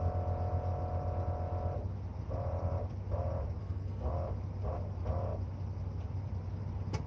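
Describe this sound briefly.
A 2006 Nissan Xterra running, heard from underneath at the rear axle: a steady low engine and exhaust drone with road noise.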